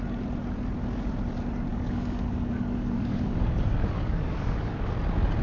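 Low, steady rumble of a ship's diesel engine passing on the water, with a steady hum over it that stops about three and a half seconds in. Wind buffets the microphone.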